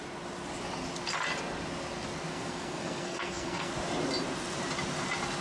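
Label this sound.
forklift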